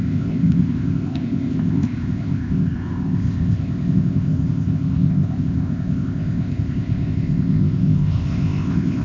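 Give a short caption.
Steady low rumble of road traffic, with vehicle engines rising and falling in pitch as they pass a few times.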